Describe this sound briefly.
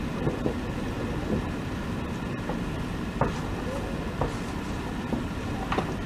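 A hand working soft yeast dough for kulich in a large bowl: scattered soft squelches and light taps over a steady background hum.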